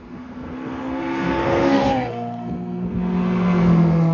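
Two cars accelerating past, about two seconds apart, each engine note dropping in pitch as it goes by. The second and louder one is a silver fifth-generation Honda Prelude with a four-cylinder engine.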